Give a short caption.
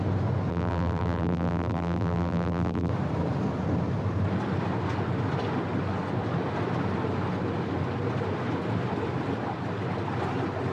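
Steady rushing of river water with the low drone of a motor barge under way.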